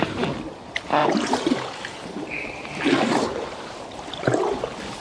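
Paddle strokes in the water beside an inflatable packraft: a splash and swish about every second and a half.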